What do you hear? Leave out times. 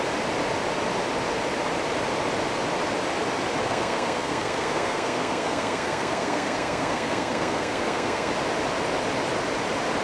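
River rapids rushing over rocks, a steady, unbroken wash of water noise.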